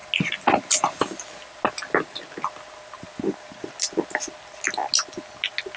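Yellow Labrador puppies suckling at their mother's teats: faint, irregular wet smacking and clicking, a few a second.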